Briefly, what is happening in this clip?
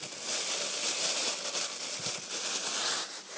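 Thin plastic bag crinkling and rustling as leftover flour is shaken out of it into a bowl of sliced zucchini.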